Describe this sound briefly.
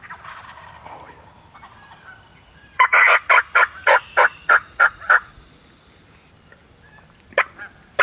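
Turkey yelping and clucking: scattered single sharp clucks.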